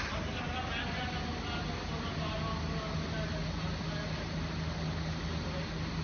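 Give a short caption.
Steady low mechanical hum.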